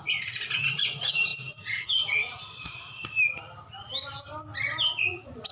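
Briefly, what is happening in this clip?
Caged songbirds, an SRDC (sikatan rimba dada coklat) and a tledekan gunung, singing against each other in a duel: a fast run of high whistled notes, quick sweeps and trills, phrase after phrase with short pauses between them.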